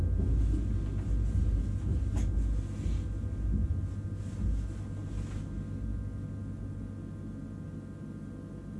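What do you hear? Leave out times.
SNCB AM08 Desiro ML electric multiple unit standing at a platform: its onboard equipment gives a low rumble with a steady mid-pitched whine, slowly fading, and a couple of faint clicks.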